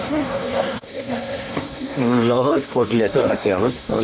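A steady, high-pitched chorus of insects calling from the trees, with a man's voice talking over it in the second half.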